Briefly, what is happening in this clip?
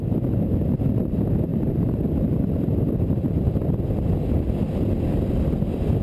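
Steady road noise of a motorcycle cruising at speed, heard from the bike itself: a low, even rush of wind and engine that does not change.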